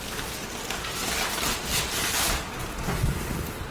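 Packaging rustling and crinkling as it is handled and unwrapped by hand, with a soft bump a little after three seconds in.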